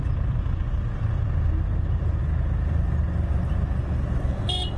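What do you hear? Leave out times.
Kobelco crawler excavator's diesel engine working under load as it digs soil and loads a dump truck, a steady low rumble.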